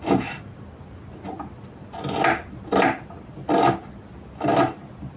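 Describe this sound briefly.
A knife cutting an onion on a chopping board.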